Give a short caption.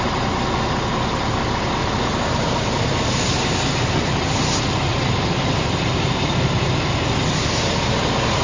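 Scania R490's 13-litre straight-six diesel idling steadily, heard from inside the cab, with a few faint rustles.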